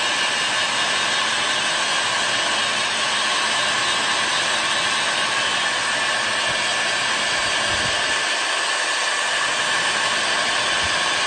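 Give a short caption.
Handheld electric heat gun running steadily, its fan blowing hot air.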